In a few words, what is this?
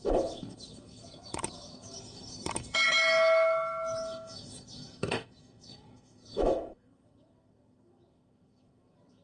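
chime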